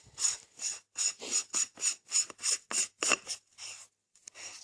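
Acebeam X70 flashlight head being screwed back onto its battery body: the threads rasp in a quick series of short strokes, about three a second, with each twist. They turn fainter and fewer near the end.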